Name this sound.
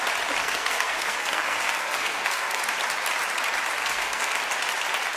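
audience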